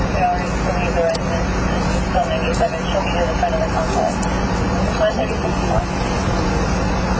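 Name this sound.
background noise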